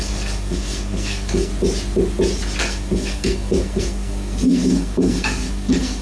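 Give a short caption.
Marker pen writing on a whiteboard.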